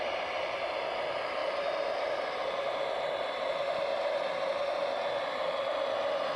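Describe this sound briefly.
Radio-controlled wheel loader's electric drive running steadily under load as it pulls a trailer up a gravel slope.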